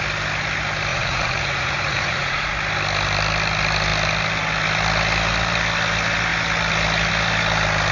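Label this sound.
tractor engine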